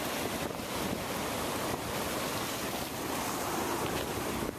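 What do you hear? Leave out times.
Ocean surf breaking and washing over black lava rocks, a steady rush of water noise, with wind blowing across the microphone.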